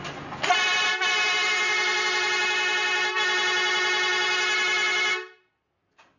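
Electric air pressure horn (truck air horn), freshly repaired, giving one loud, steady blast that starts about half a second in, lasts nearly five seconds and cuts off. The horn is sounding properly again.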